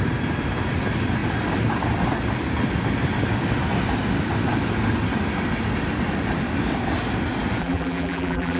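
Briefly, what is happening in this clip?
A CN freight train of empty centerbeam flatcars rolling past at a steady speed. Its wheels make a continuous rolling rumble on the rails.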